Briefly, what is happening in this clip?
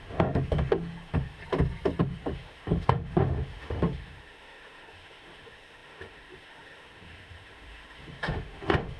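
Irregular knocks and thuds on a small fishing boat.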